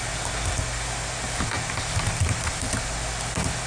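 Typing on a computer keyboard: irregular, scattered keystrokes, with one louder keystroke a little past three and a half seconds.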